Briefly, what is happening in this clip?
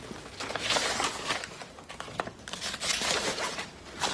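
Hands rummaging in a tote bag and handling paper and plastic, crinkling and rustling in irregular bursts.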